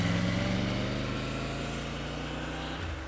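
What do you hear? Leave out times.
Triumph Tiger 850 Sport's three-cylinder engine accelerating away up a lane and fading into the distance.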